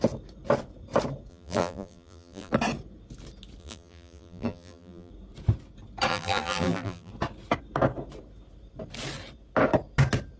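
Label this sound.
knife chopping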